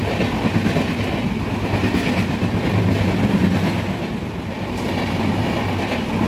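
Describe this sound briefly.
Humsafar Express hauled by a WAP-7 electric locomotive approaching and passing at speed.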